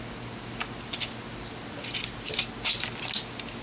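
Light metal clicks and scrapes as a thin tool works the pressed-in rear cover off a small printer stepper motor's steel can. The clicks are scattered, come more often in the second half, and the loudest falls near the end as the cover comes loose.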